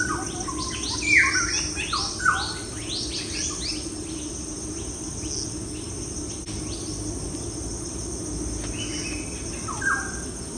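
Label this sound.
birds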